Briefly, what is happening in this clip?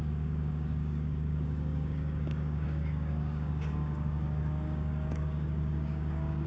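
Steady low mechanical hum like a running engine.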